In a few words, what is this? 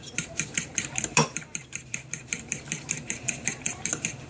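fork whisking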